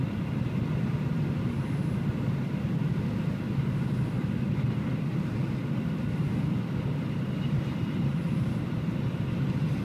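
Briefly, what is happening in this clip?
Steady low rumble of a Shinkansen bullet train running at about 285 km/h, heard inside the passenger cabin.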